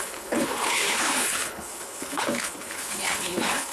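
A horse eating feed from a plastic bucket: rustling and crunching with a few sharp knocks.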